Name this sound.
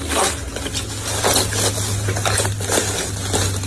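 bubble wrap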